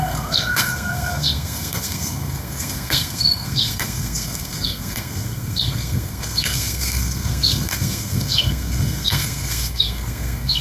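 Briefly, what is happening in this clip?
Sharp snaps of mint stems being picked by hand, with small birds chirping and a low rumble underneath.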